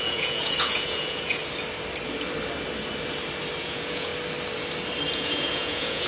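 Crisp fried cornflakes being tossed in a steel bowl: a light, dry rattle and crackle with scattered sharp ticks and a few louder clicks, the loudest about a second in. A faint steady hum runs underneath.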